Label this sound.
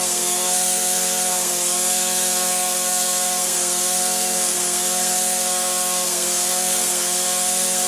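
string trimmer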